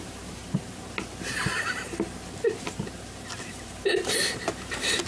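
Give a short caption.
Kitten scrambling inside a carpet-covered cat-tree cubby: scattered soft knocks, scratches and rustles, with a few short squeaky blips.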